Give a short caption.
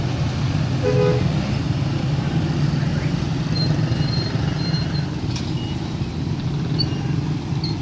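Steady low rumble of road traffic and waiting vehicles at a railway level crossing.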